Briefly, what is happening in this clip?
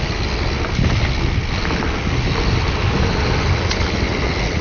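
Wind rumbling on the microphone and mountain bike tyres rolling over a dirt trail, with scattered clicks and rattles from the bike.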